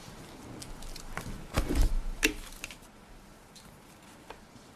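Handling noise at a lectern with two close microphones: rustling papers and a few knocks, the loudest a dull bump about two seconds in.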